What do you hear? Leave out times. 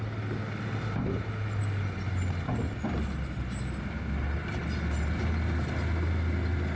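Heavy diesel engine of an earthmoving machine running steadily.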